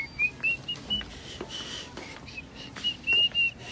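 A person whistling a tune: a quick run of short notes climbing in pitch, one longer held note, then another run of short notes.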